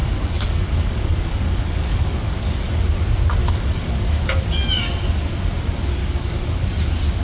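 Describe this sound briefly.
A low steady rumble, with a few light clicks of pruning shears snipping at a bell pepper plant.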